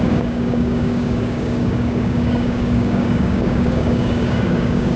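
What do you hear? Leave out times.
Steady low rumble of the Royal Princess cruise ship under way, with a constant machinery hum.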